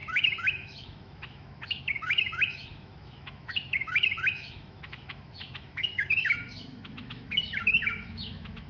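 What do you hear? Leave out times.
Bulbul calling.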